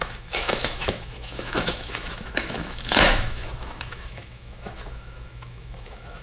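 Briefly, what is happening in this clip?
A cardboard box being torn open by hand: a run of sharp tearing and rustling sounds as the tape and flaps give.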